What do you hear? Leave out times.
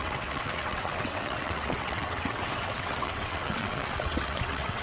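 Shallow creek water running and trickling over rocks, a steady rushing sound.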